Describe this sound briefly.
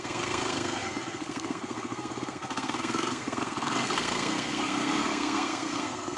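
Yamaha WR250R's single-cylinder four-stroke engine, heard on board, running at low to mid revs on a slow trail ride, the revs rising and falling with the throttle.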